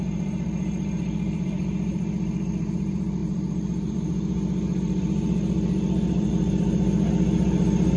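Fire engines running steadily under pump load as they drive their pumps and deck guns, a continuous engine drone that grows gradually louder.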